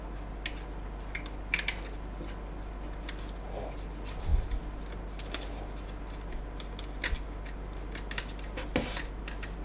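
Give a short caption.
Irregular metallic clicks and clinks of hand tools working on the alternator mounting bolts in an engine bay, some in short quick runs, over a low steady hum.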